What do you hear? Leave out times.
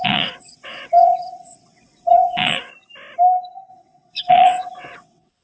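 Recorded calls of greater painted-snipe and rail mixed together.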